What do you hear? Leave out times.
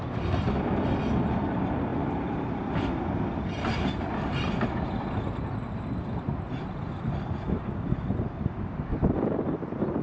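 Trams running past close by on street track: a steady rolling rumble of steel wheels on rail.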